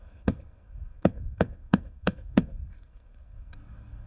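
Six sharp knocks: one about half a second in, then five more in quick succession, about three a second.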